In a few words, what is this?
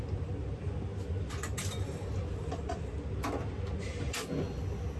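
kitchen sink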